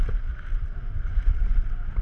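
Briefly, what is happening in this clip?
Wind buffeting the microphone and knobby tyres rumbling over dry packed dirt as a Yeti SB6c carbon mountain bike descends a jump trail at speed, with frequent short sharp clatters from the chain and bike over bumps and landings.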